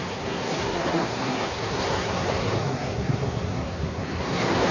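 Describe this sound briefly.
Small surf breaking and washing up a sandy beach, a continuous rush of water that swells and fades as each wave breaks, with a few louder breakers.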